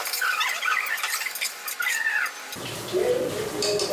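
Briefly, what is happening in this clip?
Perforated metal spoon stirring chicken pieces around a metal pressure-cooker pot, scraping against the pot with squeaky metal-on-metal squeals and small clinks.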